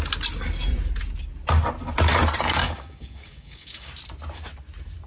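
Hand tools clinking on metal at the rocker arm's valve adjuster lock nut, with a cluster of louder metallic knocks about one and a half to two and a half seconds in.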